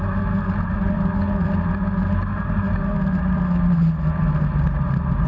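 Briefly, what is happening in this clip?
Polaris snowmobile engine running loud and steady under the rider at travelling speed, its pitch rising and falling as the throttle eases and opens.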